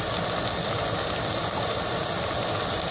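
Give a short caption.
Household vacuum cleaner running with a steady hiss. It is drawing a vacuum on the engine so the oil stays in the sump while the oil level sensor port is open.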